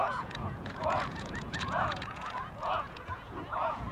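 Repeated honking calls, about one a second, each a short call that rises and falls in pitch.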